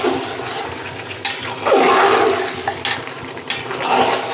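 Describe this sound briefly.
Mutton and sliced onions sizzling in hot oil in an open aluminium pressure cooker.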